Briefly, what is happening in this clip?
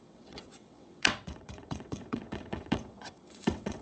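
Kitchen knife cutting raw beef steak and knocking on a cutting board.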